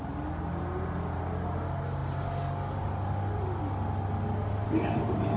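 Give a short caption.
Inside a New Flyer Xcelsior XD40 diesel city bus under way: the engine and drivetrain run with a steady low drone.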